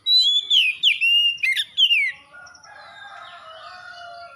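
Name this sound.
magpie-robin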